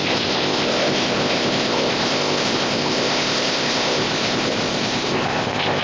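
Storm-rough sea: surf breaking in a steady rush, with wind buffeting the microphone.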